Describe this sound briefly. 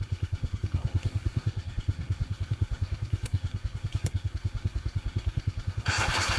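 Arctic Cat ATV's engine idling with a steady low pulse.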